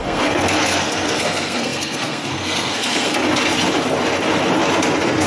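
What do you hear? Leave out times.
Small metal punt dragged over a pebble beach by its rope: the hull grinds and scrapes steadily across the stones, with pebbles crunching and rattling.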